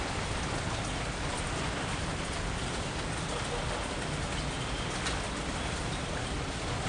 São João, Portugal - Rainstorm Lisbon
Rainstorm in Lisbon.
Sounds of Rain, thunders and airplanes.
ZoomH4n
13 November 2014